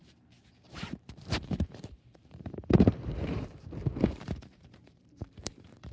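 Handling noise on the phone's microphone as it is lowered and set down in the grass: a string of uneven rubbing, scraping and thumping sounds, loudest around the middle.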